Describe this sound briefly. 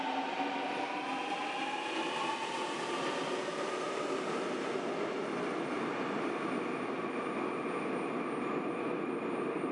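Daejeon Metro subway train pulling out of the station.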